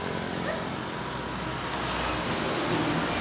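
Road traffic: a vehicle approaching on the road, its engine and tyre noise growing steadily louder.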